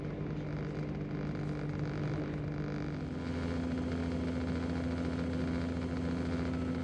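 Class 168 diesel multiple unit heard from inside the passenger saloon while moving: the steady hum of its underfloor diesel engine and running noise. About halfway through the engine note changes and a low drone grows stronger.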